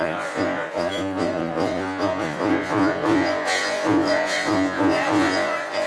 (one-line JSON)
{"title": "เชียงใหม่, Thailand (Khong dance dinner) - เชียงใหม่, Thailand (Khong dance dinner) 3", "description": "Khong dance dinner in Old culture center, Chiang Mai; 26, Jan, 2010 (Sword dance)", "latitude": "18.75", "longitude": "98.97", "altitude": "303", "timezone": "Asia/Taipei"}